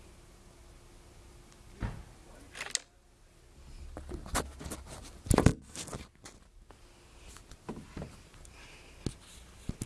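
Handling noise: a series of irregular knocks and clicks, the loudest a little past halfway, as the camera is picked up and the air rifle and its pellet are handled while it is readied to fire.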